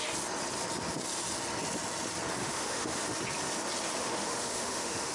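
Steady rushing noise on a sport-fishing boat's open deck, from wind, sea and the boat's engine, with a few faint clicks.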